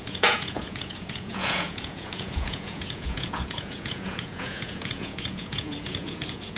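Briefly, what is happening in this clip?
Small battery-powered walker robot with wire legs, its tiny gear motor and legs ticking rapidly and steadily on a tabletop.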